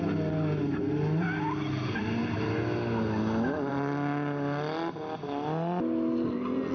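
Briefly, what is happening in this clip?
Drift cars' engines revving hard, pitch rising and falling again and again as they are driven sideways through the corners; often more than one car is heard at once.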